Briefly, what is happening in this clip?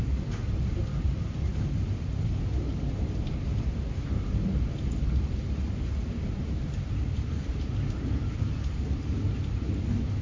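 Heavy rain falling steadily in a thunderstorm, with a low rumble of thunder.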